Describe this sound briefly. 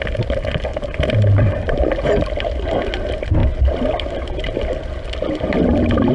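Underwater ambience picked up by a submerged camera: a muffled, steady water hiss with sharp clicks and knocks scattered throughout.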